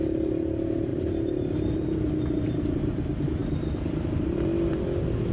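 A vehicle engine running steadily, with some light clatter over it.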